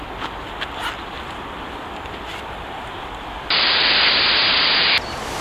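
A burst of video static hiss, about a second and a half long, that starts and stops abruptly about three and a half seconds in: a tape-glitch transition effect. It is the loudest sound here. Faint outdoor ambience with a few light ticks comes before it, and a steady outdoor hiss follows.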